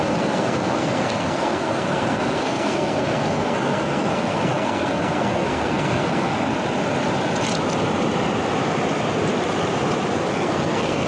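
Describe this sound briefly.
Steady rush of a fast, swollen muddy river, with wind on the microphone.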